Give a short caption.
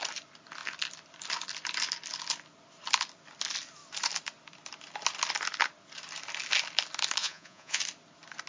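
Plastic buttons rattling and clicking against each other and the glass inside a small glass jar as it is turned and tilted in the hands, a close, dense run of irregular sharp clicks.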